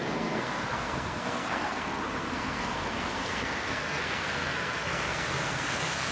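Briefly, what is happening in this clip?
Street traffic: cars driving past on a city road, a steady noise of tyres and engines.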